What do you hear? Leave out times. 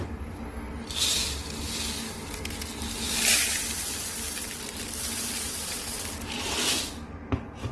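Dry puffed rice being tossed and mixed by hand with cooked chickpeas in a bowl: crisp rustling and crunching in repeated bursts, cut off abruptly a couple of times.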